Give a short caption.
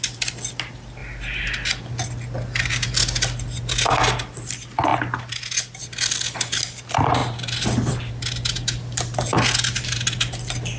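Kitchen knife paring the skin off a raw green mango.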